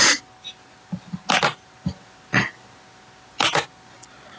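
Computer mouse clicking: a few separate clicks, with quick double clicks about one and a half and three and a half seconds in.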